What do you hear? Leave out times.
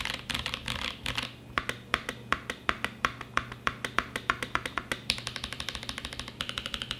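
Typing on a Primus75 mechanical keyboard with lubed Holy Boba Franken tactile switches in an aluminum plate and GMK doubleshot ABS keycaps: quick runs of keystrokes with a slight resonance, which the typist puts down to the U4T switch housings not sitting snugly in the plate.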